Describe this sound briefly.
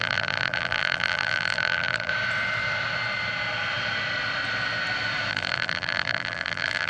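Boeing 747-400's four turbofan engines running at taxi power as the jet rolls slowly past: a steady jet whine over a low rumble, its main whine tone sagging slightly in pitch.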